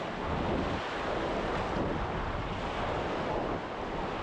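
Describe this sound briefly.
Ocean surf washing on a sandy beach in a steady roar.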